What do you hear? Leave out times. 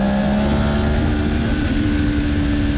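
Aprilia Tuono V4 1100's V4 engine at speed, heard from on board the bike.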